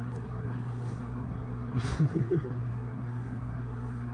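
Steady low machine hum with a faint even rushing noise. A short vocal sound comes about two seconds in.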